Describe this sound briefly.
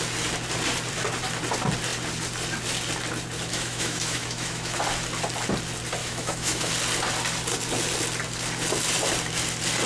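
Scattered handling noises (rustling, light knocks and scrapes) over a steady low electrical hum.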